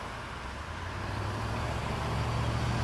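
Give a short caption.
Steady city traffic noise.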